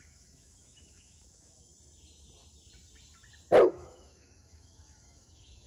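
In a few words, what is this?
birds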